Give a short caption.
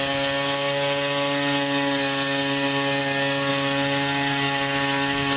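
Large multirotor drone hovering, its rotors making a steady, fixed-pitch hum.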